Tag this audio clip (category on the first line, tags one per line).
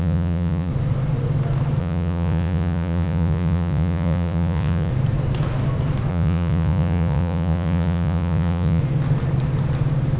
Soundscapes > Indoors
wallah
ambience
DC
station
people
train